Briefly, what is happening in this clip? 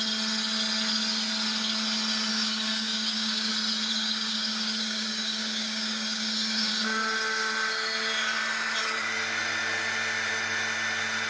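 CNC router spindle milling a marble lattice panel under water-jet cooling: a steady hum under a dense hissing cutting noise.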